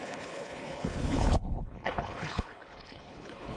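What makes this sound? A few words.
creek water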